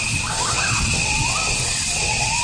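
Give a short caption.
Tropical rainforest ambience.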